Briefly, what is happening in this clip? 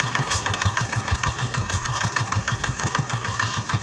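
Single-cylinder diesel engine of a walk-behind two-wheel hand tractor chugging steadily under load while it plows a paddy field, with a rapid, even firing beat.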